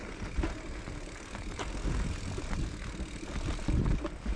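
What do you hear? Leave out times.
Mountain bike riding over a rough natural trail: a continuous rumble of tyres on dirt and rocks, with many small knocks and rattles from the bike.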